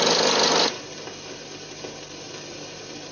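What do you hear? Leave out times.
Fast, steady mechanical rattling, like a small machine running.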